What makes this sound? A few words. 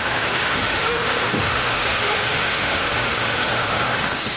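motor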